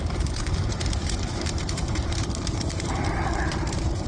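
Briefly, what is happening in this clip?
Brush and branches burning in a metal burn barrel, crackling with scattered sharp pops over a low steady rumble.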